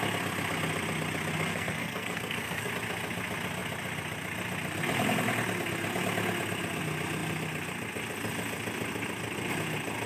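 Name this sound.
forklift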